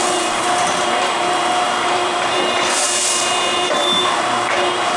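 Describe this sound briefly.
Electric motor and hydraulic pump of a Scorpion 900 mini excavator running with a steady whine as the boom and bucket work, with a few sharp knocks and scrapes of the bucket in the dirt.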